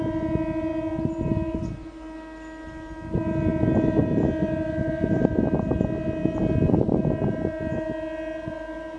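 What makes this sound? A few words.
train horn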